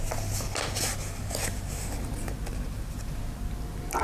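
A small folded paper slip handled and opened out by hand: a few short, soft crackles of paper in the first second and a half.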